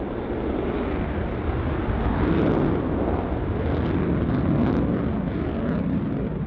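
Lockheed Martin F-35A's Pratt & Whitney F135 afterburning turbofan in afterburner, a loud, steady rushing roar with a few sharp crackles as the jet climbs away. It swells about a second in and holds.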